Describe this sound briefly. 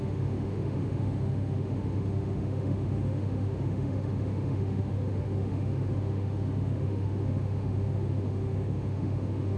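Turboprop airliner's engines and propellers heard from inside the passenger cabin in cruise: a loud, steady low drone.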